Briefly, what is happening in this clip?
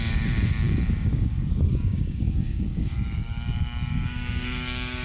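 Propeller engine of a Seagull Edge 540 V2 radio-controlled aerobatic model plane droning overhead at a steady pitch.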